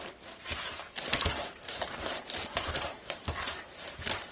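Cookie dough being mixed by hand in a bowl as flour is worked in: irregular rustling and scraping.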